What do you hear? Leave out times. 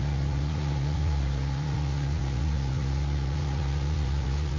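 Motorboat engine running steadily, a low, even hum.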